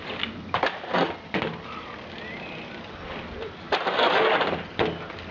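BMX bike being ridden on gravel: a run of sharp knocks and clatters in the first two seconds, then about a second of loud scraping and crunching from about four seconds in, ending in a final knock.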